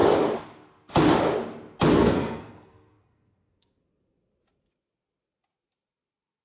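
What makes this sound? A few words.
gunshot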